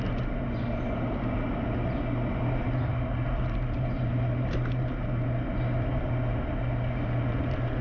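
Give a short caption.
Steady running noise of a ride at constant speed along a street.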